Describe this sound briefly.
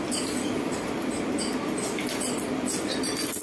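A macaque sipping water through a plastic straw.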